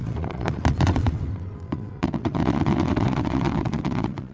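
Aerial firework shells bursting in a quick series of sharp bangs, then, about two seconds in, a dense crackling of many small pops from the spreading stars that fades away near the end.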